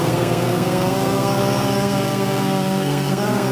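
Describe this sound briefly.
DJI Phantom 2 quadcopter's electric motors and propellers whining, heard close up from the camera slung beneath it; the pitch drifts up and down as the motors change speed.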